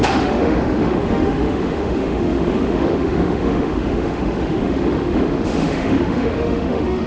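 New York City subway train moving through the station: a steady, loud rumble of wheels on rails. It has a brief sharp high sound about a quarter second in, and a short hiss at about six seconds.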